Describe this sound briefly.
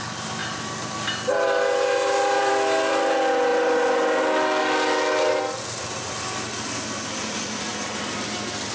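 Norfolk Southern freight train's diesel locomotive horn sounding a chord.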